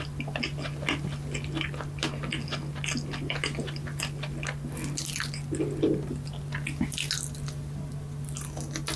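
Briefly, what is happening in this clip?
Close-miked biting and chewing of a strawberry-topped whipped-cream donut and fresh strawberries: many irregular wet mouth clicks and smacks. A steady low hum runs underneath.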